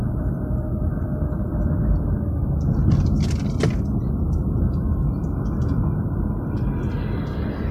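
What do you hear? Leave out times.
Car road noise heard from inside the cabin: a steady rumble of tyres and engine that eases as the car slows, with a faint whine falling in pitch.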